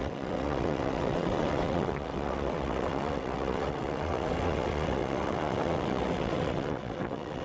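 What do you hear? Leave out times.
On-board riding noise of a Honda motor scooter travelling along a road: the engine running steadily under a continuous rush of air and road noise.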